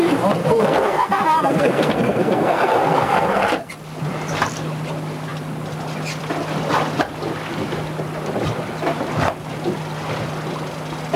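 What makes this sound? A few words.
boat engine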